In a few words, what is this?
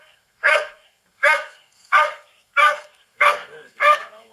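dog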